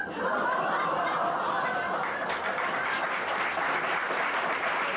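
Studio audience laughter that swells up quickly after a punchline, with clapping joining in about two seconds in and carrying on.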